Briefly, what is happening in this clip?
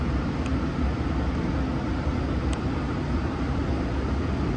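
Sydney Trains K-set electric train running at a steady speed: a continuous low rumble with hiss, and a couple of faint ticks.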